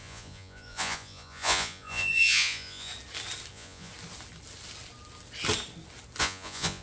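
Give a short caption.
Cardboard shipping box and its plastic wrapping being handled and opened: irregular rustling, scraping and short knocks.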